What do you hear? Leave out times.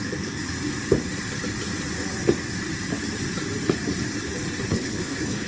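Bathroom tap running into a sink while toothbrushes are rinsed, with a few sharp knocks.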